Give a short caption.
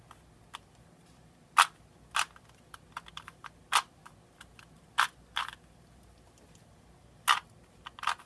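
Plastic Rubik's Cube layers being turned by hand: irregular sharp clicks and clacks as the faces snap round.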